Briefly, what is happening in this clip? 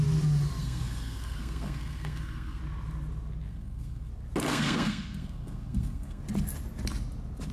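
A power saw cutting laminate-faced particle board in several runs.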